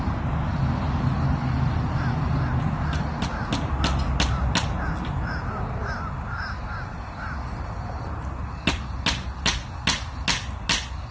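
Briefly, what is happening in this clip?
Hammer driving nails into wood. A short run of light, quick taps comes first.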